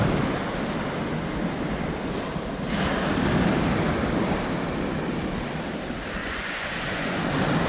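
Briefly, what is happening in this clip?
Small waves breaking and washing up a beach of fine pebbles.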